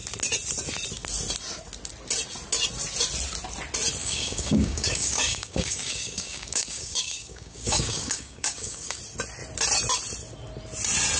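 Steel spatula scraping and clinking against a steel kadai as whole spices are dry-roasted and stirred, in irregular sharp clicks and scrapes. Near the end the roasted spices are tipped out of the kadai into a glass bowl.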